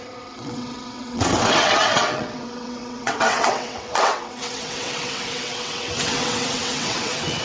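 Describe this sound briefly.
Trapezoid roof-panel roll forming machine running, with a dense mechanical noise as the steel sheet feeds through the forming rollers.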